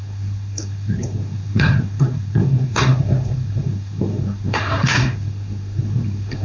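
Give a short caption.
K'nex plastic rods and connectors being snapped together and handled, giving a string of short clicks and rattles.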